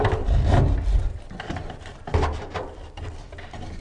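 Rope-handling noise on a wooden kayak deck: a varnished deck rope rubbing as it is dragged through a hole drilled in the gunwale and worked with pliers, with one sharp knock of tool or hand on wood about two and a half seconds in.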